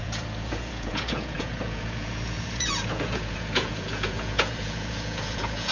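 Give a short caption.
Hitachi mini excavator's diesel engine running steadily as the arm works in wet mud.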